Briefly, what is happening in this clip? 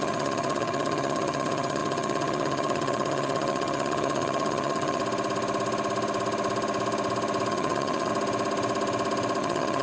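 XNS300 common rail injector test bench running: its drive motor and high-pressure pump hum steadily with several fixed tones while it holds 100 MPa rail pressure for the injector's emission-point test step.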